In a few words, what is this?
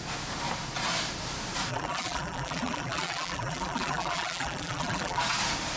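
metal file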